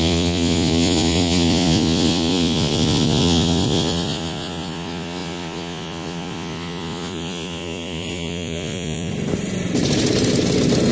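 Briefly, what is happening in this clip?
Motorcycle engines passing at a walking pace, rising and fading in waves.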